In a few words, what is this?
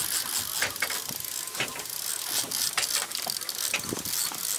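fishing reel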